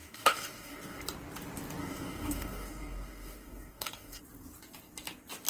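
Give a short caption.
Hands rubbing salt and spice powder into raw catla fish head pieces on an enamel plate.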